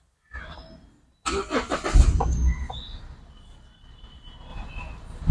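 Toyota Etios engine starting: a sudden burst about a second in, loudest about half a second later, then fading to a faint low sound.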